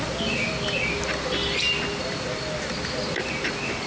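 Outdoor village ambience: small birds chirping in short falling calls, with faint voices in the background and a sharp click a little over three seconds in.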